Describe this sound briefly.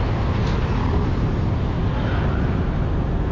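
Steady street traffic noise: a low rumble of passing vehicle engines at an even level.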